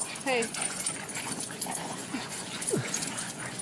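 Boston terriers at play, with one short dog whine that slides down in pitch about three seconds in, among scattered light clicks and scuffles.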